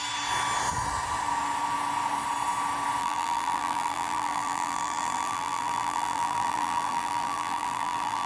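Handheld hair dryer running steadily: a high motor whine over a rush of blown air, dipping briefly about half a second in.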